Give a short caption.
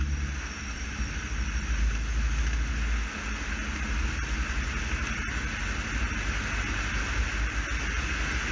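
Car driven at speed, heard from inside the cabin.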